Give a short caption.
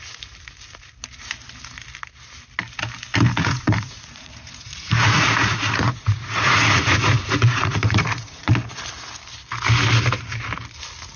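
Paradichlorobenzene mothball tablets being squeezed and crushed in a gloved hand: scattered sharp cracks and clicks as the tablets knock together and snap.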